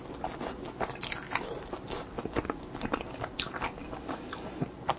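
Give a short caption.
A person chewing a mouthful of pan-fried hotteok dumpling close to the microphone.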